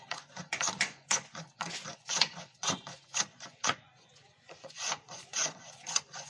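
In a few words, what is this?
hand plane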